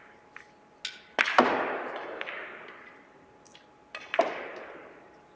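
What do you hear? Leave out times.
Sharp clacks of Russian pyramid billiard balls and cue on ball, about five of them, each ringing on in the hall's reverberation.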